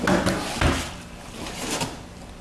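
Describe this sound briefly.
Cardboard boxes being handled: the tripod's retail box scrapes and knocks against the shipping carton.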